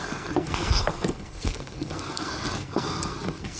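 Handling noise of a network cable being pulled and routed behind a wall unit: rustling with a few light knocks, one about a second in and another near the end.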